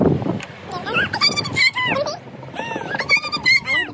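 A child's high-pitched, wordless vocal sounds: two short runs of rising and falling squeals, about a second in and again near the end.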